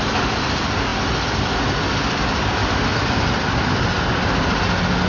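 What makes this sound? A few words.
diesel locomotive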